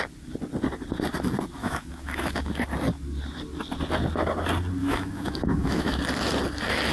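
Cotton swab rubbing and scraping around the outer ear, recorded binaurally close to the microphone: faint, irregular scratchy strokes, with a sharper scrape about five and a half seconds in.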